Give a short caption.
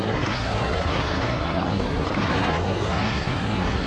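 Strong airflow rushing and buffeting over the microphone of a camera carried in fast flight, a loud, steady rumble that surges irregularly.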